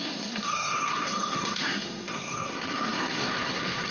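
Small electric motor of a Lego toy train whining steadily as the train moves off. The whine breaks off at a soft click about two seconds in, then starts again.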